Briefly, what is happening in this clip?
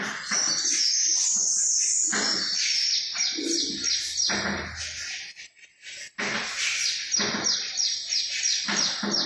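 Small birds chirping in quick, repeated high notes, with chalk scratching and tapping on a chalkboard as words are written.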